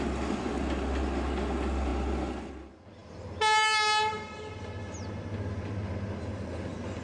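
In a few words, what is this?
train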